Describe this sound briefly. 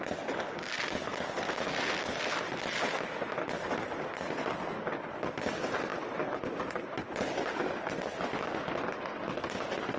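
Many fireworks going off at once: a dense, unbroken barrage of bangs and crackling.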